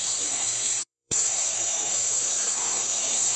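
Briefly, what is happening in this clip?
Steady, high-pitched chorus of forest insects over a faint, steady low hum.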